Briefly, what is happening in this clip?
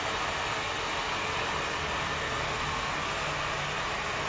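Steady rushing noise that holds at one level without a break.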